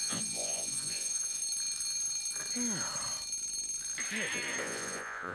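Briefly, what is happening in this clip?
Twin-bell alarm clock ringing loudly.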